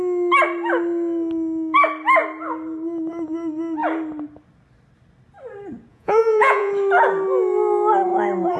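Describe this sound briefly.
A dog howling in long drawn-out howls, each starting a little higher and sliding slowly down in pitch, with short sharp yips and clicks over them. There are four howls.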